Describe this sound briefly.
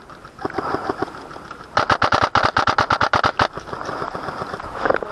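Airsoft rifle fire.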